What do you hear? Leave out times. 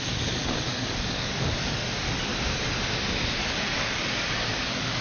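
Aluminium hydrate slurry pouring and splashing onto a horizontal pan vacuum filter, a steady rushing of liquid over a low machinery hum.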